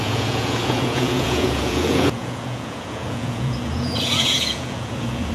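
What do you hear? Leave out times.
Off-road 4x4 vehicle engine running steadily.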